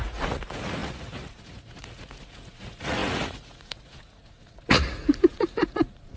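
A cat licking a fleece blanket: soft rustling and licking noises, with a quick run of short rhythmic pulses about four and a half seconds in.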